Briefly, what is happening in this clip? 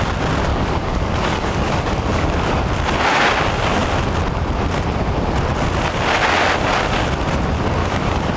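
Steady drone of a small high-wing propeller plane in flight, engine and rushing air together, with a few brief swells of wind noise on the microphone.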